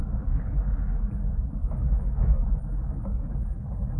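A car engine running as a low, steady rumble, the car at a standstill after being told to stop.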